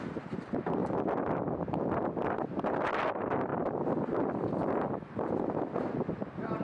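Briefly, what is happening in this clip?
Wind buffeting the microphone in loud, irregular gusts.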